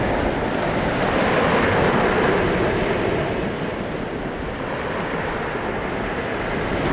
Longboat Key Beach, Longboat Key, Florida, USA - Longboat Key Beach